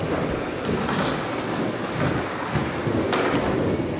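Skateboard wheels rolling steadily on a wooden mini ramp, with one sharp knock from a board about three seconds in.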